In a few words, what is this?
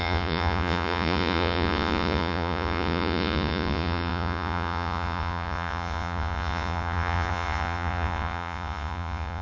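traffic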